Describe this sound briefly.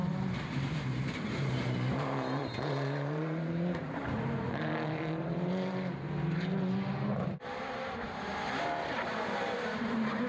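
Rally cars, Mitsubishi Lancer Evolutions among them, driven hard on tarmac: engines revving up and dropping back over and over through gear changes and braking.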